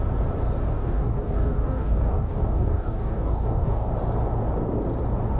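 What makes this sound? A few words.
ambient noise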